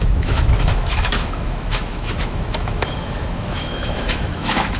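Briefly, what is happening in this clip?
Scattered clicks and knocks of handling.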